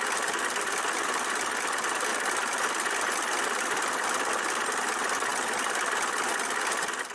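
Early four-cylinder car engine of a 1904 Panhard et Levassor 15HP running steadily, with a rapid, even firing beat. It fades out in the last second.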